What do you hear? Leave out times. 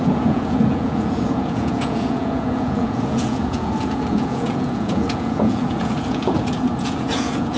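London Underground Metropolitan line train running between stations, heard from inside the carriage.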